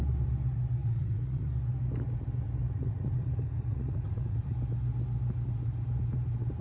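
Cammed Shelby GT500's supercharged V8 idling with a steady, rumbling exhaust note and an uneven, choppy beat.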